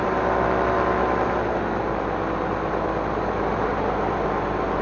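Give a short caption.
Paramotor engine and propeller running steadily.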